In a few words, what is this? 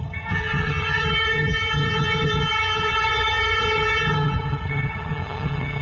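train horn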